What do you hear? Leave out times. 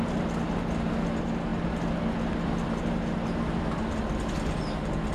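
Volvo B10BLE single-deck bus's rear-mounted six-cylinder diesel heard from inside the saloon while under way: a steady engine hum over road rumble.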